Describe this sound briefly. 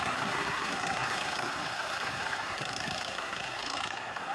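Kubota M6040SU tractor's four-cylinder diesel engine running steadily as it works.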